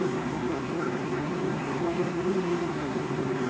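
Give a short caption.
Metal lathe running steadily with a steady hum from its drive.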